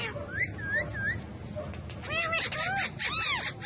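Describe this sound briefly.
Indian ringneck parakeets calling: rapid strings of sharp chattering clicks mixed with shrill whistled notes that glide up and down, in loose bursts with short gaps between them.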